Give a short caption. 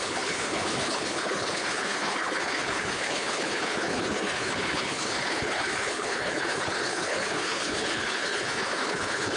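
Reading & Northern excursion passenger coach rolling along the track, heard through an open window: steady wheel-and-rail noise of the moving train.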